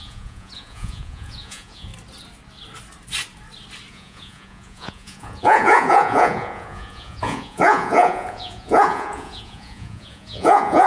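German shepherds barking during play. The barks come in four short bouts, starting about five and a half seconds in, with the last bout near the end.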